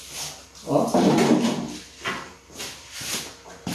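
A cloth rag wiped over tiled flooring in several quick swishing strokes, coming faster in the second half.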